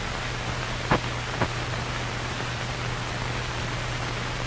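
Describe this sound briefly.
Steady hiss with a low hum from an old film soundtrack, broken by a few faint clicks and pops.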